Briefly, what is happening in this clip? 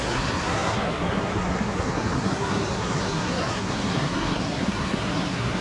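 Rushing water of a fast-flowing mountain waterfall and beck, running high after heavy rain: a steady dense rush that jumps in level at several cuts.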